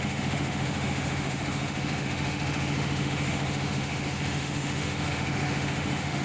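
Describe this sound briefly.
Vertical band saw mill running steadily with a constant low hum, its blade sawing lengthwise through a log.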